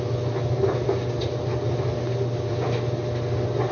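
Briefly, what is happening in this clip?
A steady low hum with a faint constant tone above it, and irregular small clicks and ticks scattered throughout.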